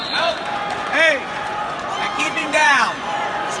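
Several loud shouted calls from people watching a wrestling match, over the steady din of a large arena crowd.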